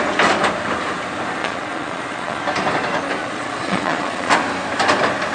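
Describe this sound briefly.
CAT 320D hydraulic excavator working: its diesel engine running under load with a steady hum and a whining tone that comes and goes as the hydraulics work.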